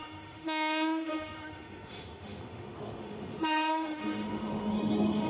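WAP-7 electric locomotive's horn sounding short blasts: the tail of one at the start, then two more about a second and three and a half seconds in. The locomotive then passes close, with a steady hum over the rumble and clatter of wheels on the rails.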